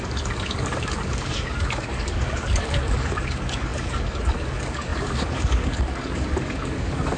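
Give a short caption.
Seawater trickling and lapping in a rock pool, a steady low wash with faint ticks and drips.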